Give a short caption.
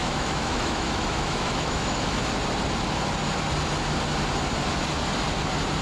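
Loud, steady drone of a passenger ship's engine-room machinery running, an even roar with a low hum under it that does not let up.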